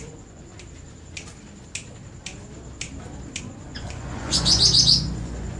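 Songbird calling: a series of short, sharp chips about every half second, then a loud, rapid trill of about eight high notes lasting under a second, about four and a half seconds in.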